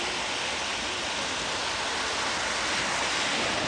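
Small waves breaking and washing up on a sandy shore: a steady rush of surf.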